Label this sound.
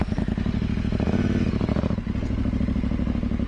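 motorcycle engine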